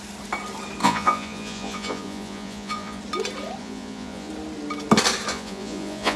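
A cooking utensil scraping and clinking against nonstick skillets as cooked sausage crumbles are moved from one pan into the pan of scrambled eggs. There are a few sharp knocks, the loudest about five seconds in, over a steady low hum.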